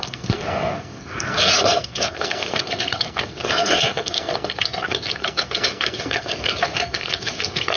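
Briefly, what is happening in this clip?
Close-miked mouth sounds of eating soft dumplings and rice cakes in broth: wet chewing, smacking and slurping, with a wooden spoon clicking against the bowl.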